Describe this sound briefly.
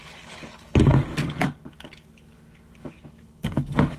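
Plastic shaker cup of mixed energy-drink powder and water being closed and shaken.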